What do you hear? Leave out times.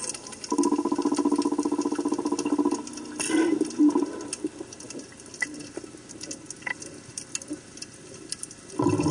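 Underwater water sounds.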